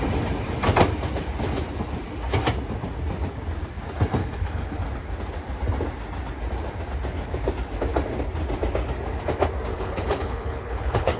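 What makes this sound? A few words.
passing train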